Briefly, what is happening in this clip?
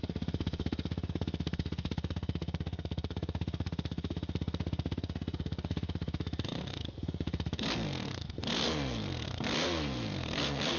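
Kawasaki KFX450R quad's single-cylinder four-stroke engine, breathing through an aftermarket Barrett exhaust, being revved.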